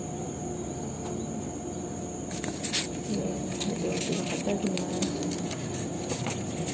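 Paper card and booklet being handled: rustling and a few sharp clicks begin about two seconds in, over a steady high-pitched whine.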